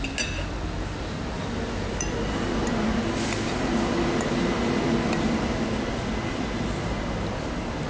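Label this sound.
spoon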